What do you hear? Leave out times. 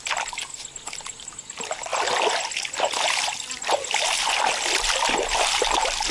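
Water splashing and sloshing as a person wades and moves through shallow lake water.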